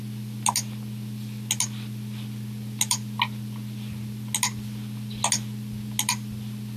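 Computer pointer clicks: about eight of them, spaced roughly a second apart, each a quick double tick, over a faint steady low hum.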